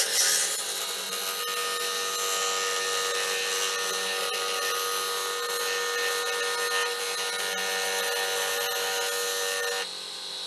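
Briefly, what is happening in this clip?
Wood lathe spinning an algarrobo vase blank while a hollowing tool cuts inside its mouth: a continuous cutting and scraping hiss with many small rough ticks.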